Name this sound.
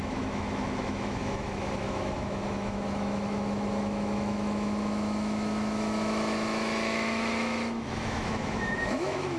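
race car engine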